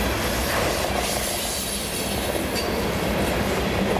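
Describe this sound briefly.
Loaded coal hopper cars rolling past on the rails: a steady rumble and rattle, with wheels clacking over rail joints and a high wheel squeal at times.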